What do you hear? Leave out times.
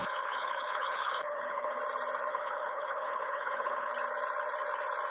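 Steady motor running sound with a constant mid-pitched whine.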